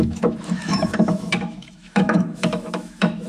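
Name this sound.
gas torch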